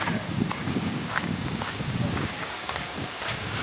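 Footsteps of someone walking on a dirt driveway, an even walking rhythm of soft thuds, with the handheld camera being jostled.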